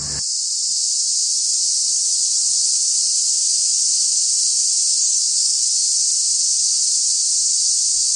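Steady, high-pitched insect chorus, a continuous even buzz that rises over the first second and then holds unchanged.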